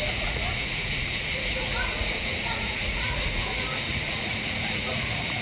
Villa and Botanic Garden, Karasan (by Alushta Uteos), Crimea, Ukraine - botanic garden, above the sea, cicades & waves
Sitting above the beach, listening to the cicades, a rinse and seawaves with the zoom recorder. svetlana introduces the villa / castle, afar kids play in the water.
karasan, once a village, got sourrounded by a sanatorium complex built in the 60ies. the about 80 former citizens at the time were resettled to other towns when the whole area was sold to an infamous gas-company. only two residents remained protesting. they are still there. we live here, inmidst a forest from pine, bamboo, cypresses, olives and peaches with that 86-year-old woman in a pretty hut.
don't mind the broken windows of the sanatorium, it is still intact, old lung-patients dry their self-caught fish. the soviet sport-site falling apart in the sun it looks like greek ruins from centuries ago - the tourists are dying out.